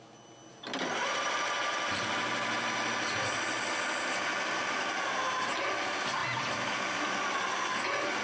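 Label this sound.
CNC mill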